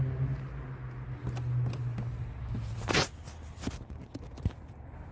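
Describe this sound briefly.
Low outdoor rumble of wind on the phone's microphone.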